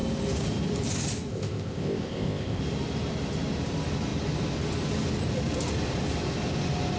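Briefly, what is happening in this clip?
Cabin noise of a VMZ-5298.01 trolleybus driving along.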